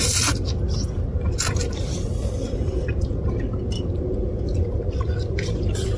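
People slurping and chewing noodles: a few short, sharp slurps, the clearest about a half and one and a half seconds in, over a steady low rumble.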